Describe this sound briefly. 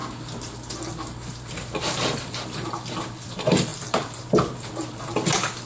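Hands working olive oil into raw chicken thighs in a baking pan: a run of soft, wet squelches and slaps.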